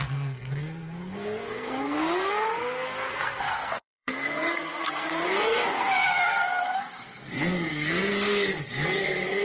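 Car engine revving hard, its pitch climbing and falling again and again, with tyres squealing as the car slides in circles. The sound breaks off for a moment about four seconds in.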